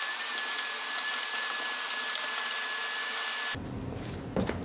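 Vacuum cleaner running steadily with a thin high whine, its hose wand sucking debris off truck-cab floor carpet with small ticks. It cuts off suddenly about three and a half seconds in, leaving quiet room sound with a couple of knocks near the end.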